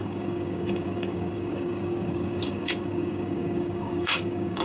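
A few light taps and clicks as white-chocolate-coated balls are set down on a plate by hand, the sharpest about four seconds in, over a faint steady hum.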